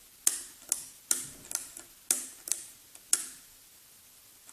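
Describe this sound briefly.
Hard plastic clicking from a hand-worked LEGO Technic 90° stepper mechanism as its lever is pushed back and forth and the mechanism steps. Sharp clicks come singly and in quick runs of several.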